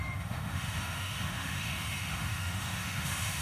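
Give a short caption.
Loaded steel wagons of a heavy freight train rolling past, a steady low rumble with a few knocks.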